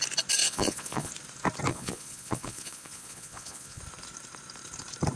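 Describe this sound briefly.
Cooking sounds of kitchen utensils: scattered clinks, taps and scrapes against a frying pan and a cutting board.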